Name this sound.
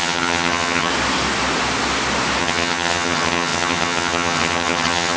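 noise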